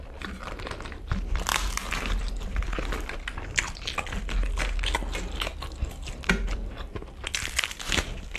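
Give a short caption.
Close-miked eating: wet chewing of chicken curry and rice.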